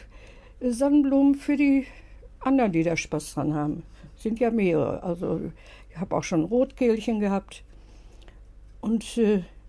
Irmgard Fatheuer sits with us at her favorite window place overlooking the huge trees in the garden behind the church. Irmgard was born in this house in 1926 and has lived here ever since. Listening to the birds and the wind in the trees, she tells us about the sounds she can still hear in her memory, like her father working in the bakery downstairs… One sound features strongly, and comes in live… (it’s the traditional call for the prayer called “Angulus” in the Catholic Church; it rings at 7am, 12 noon and 7 pm)
Wir sitzen mit Irmgard Fatheuer an ihrem Fensterplatz und blicken in die grossen Bäume des Kirchgartens. Irmgard ist 1926 in diesem Haus geboren… Geräusche aus der Erinnerung mischen sich ins Jetzt. Es gibt unendlich viel zu erzählen…
recordings and more info: